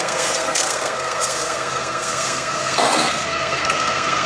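Distant train horn fading away, its steady tones hanging on faintly. A short, sudden noise comes about three seconds in.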